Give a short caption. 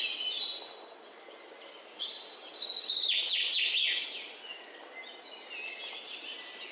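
Songbirds singing.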